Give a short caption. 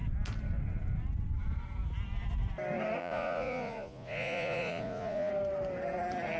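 A flock of sheep bleating, many calls overlapping.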